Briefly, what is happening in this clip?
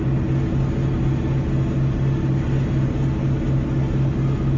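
Fendt tractor engine running steadily under road driving, heard from inside the cab as a steady low drone.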